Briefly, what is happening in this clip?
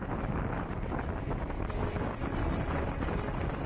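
Strong wind buffeting the microphone, with surf breaking on the shore beneath it in a continuous loud rush.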